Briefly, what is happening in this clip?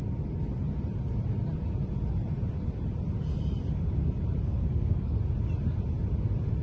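Steady low rumble of cabin noise inside an Airbus A350-900 airliner in flight, the engine and airflow noise heard from a window seat by the wing.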